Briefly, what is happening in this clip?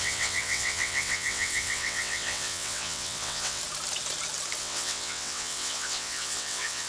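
Small paludarium waterfall trickling and splashing steadily.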